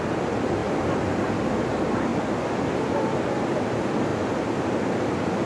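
River rapids rushing, a steady, even noise of fast whitewater.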